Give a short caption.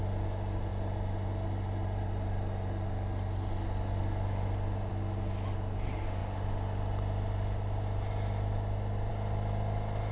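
Motorcycle engine running at a steady cruise under way, its note drifting slightly up and down, over a constant rush of wind noise.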